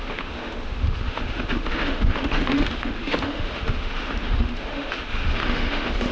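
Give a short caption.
Mountain bike rolling along a dirt trail: a steady rush of tyre noise over the dirt and gravel, with scattered sharp clicks and rattles and low knocks from bumps.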